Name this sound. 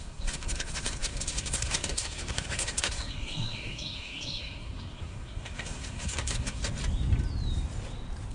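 songbird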